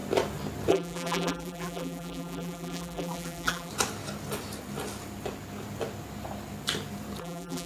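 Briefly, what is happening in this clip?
Close-up eating sounds.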